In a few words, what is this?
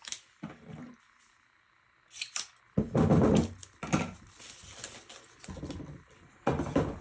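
handling noise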